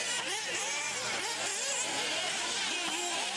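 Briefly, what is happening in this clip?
Several nitro RC buggy engines revving and easing off at once, their high-pitched whines rising and falling and overlapping as the cars race round the track.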